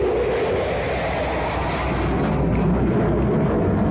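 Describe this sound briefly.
F-16 fighter jet's single jet engine as the jet flies past overhead.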